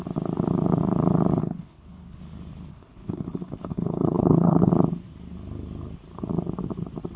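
Domestic cat purring while being stroked, in a slow breathing rhythm: a louder stretch of about two seconds, then a quieter stretch of a second or so, three times over.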